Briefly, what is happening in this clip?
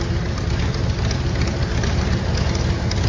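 Airboat engine and propeller running as the airboat comes slowly down the canal.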